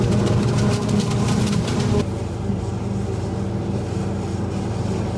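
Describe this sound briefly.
Deutz Agrotron 7250 tractor's diesel engine running steadily under load while it drives a Dion forage harvester chopping standing maize.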